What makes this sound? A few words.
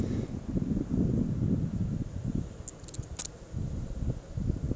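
traffic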